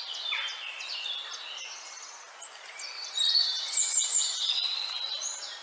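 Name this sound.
bird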